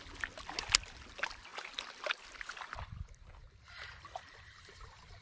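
Wind rumbling on the microphone and water lapping at a rocky shore, with a run of light clicks and taps in the first few seconds from handling the spinning reel and rod.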